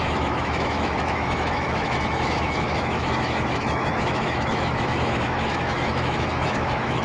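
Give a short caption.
A steady, loud motor rumble with a rushing noise over it and indistinct voices underneath.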